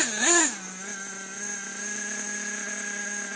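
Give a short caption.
Nitro RC buggy's small two-stroke glow-fuel engine, revved up and down over and over as it is driven.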